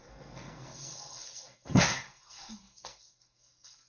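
Rustling and shuffling as a person gets up and moves back from the desk. About two seconds in there is one loud thump, and a lighter knock follows about a second later.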